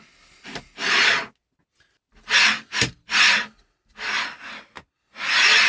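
A 3D printer's acrylic Y-axis carriage is slid back and forth by hand along its smooth steel rods. Its linear bearings make a rasping rub with each stroke, about six strokes roughly a second apart. It runs smoothly on bearings that are still unlubricated.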